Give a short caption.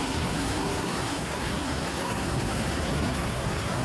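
Ocean surf breaking and washing up a sandy beach: a steady rushing noise that swells a few times as waves come in.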